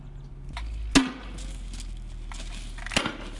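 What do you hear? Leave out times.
40 mm grenade launcher firing.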